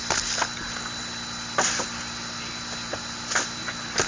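Cardboard card box and a foil-wrapped card pack handled on a table: a few scattered taps and knocks, the sharpest about two seconds in, over a steady background hum.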